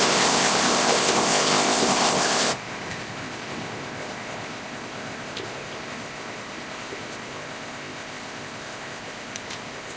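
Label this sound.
stream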